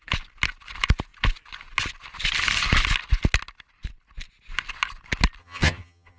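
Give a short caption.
A dog running with a GoPro strapped to it.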